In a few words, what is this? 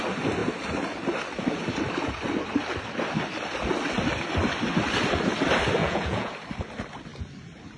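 water splashing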